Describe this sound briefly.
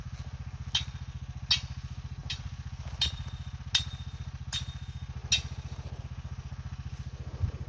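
An ATV engine idling steadily, overlaid by sharp, irregular clicks.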